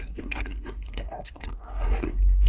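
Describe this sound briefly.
Close-miked chewing of spicy braised chicken with Spam and sausage (budae jjimdak), a steady run of small crunches and clicks from the mouth.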